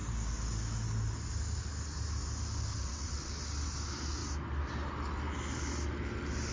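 Aerosol spray paint can hissing as paint is sprayed onto a wall: one long spray of about five seconds, then a few short bursts. A steady low rumble lies underneath.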